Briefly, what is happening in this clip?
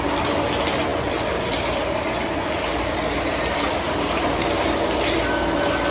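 Lionel O gauge model trains running on their track: a steady mechanical whir and rattle of motors and wheels, with a few sharp clicks.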